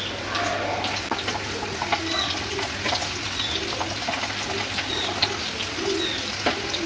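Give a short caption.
Sliced onions frying in hot oil in a kadai, sizzling with frequent crackles and pops, and a wooden spatula stirring them against the pan. A few short high chirps sound over the frying.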